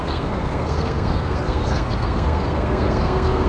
Berlin: Vermessungspunkt Maybachufer / Bürknerstraße - Klangvermessung Kreuzkölln ::: 17.05.2011 ::: 17:59